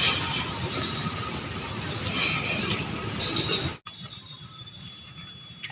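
Insects shrilling in dense vegetation: a steady high drone with bursts of pulsed chirping over it. It cuts off suddenly about two-thirds of the way through, leaving only a faint outdoor background.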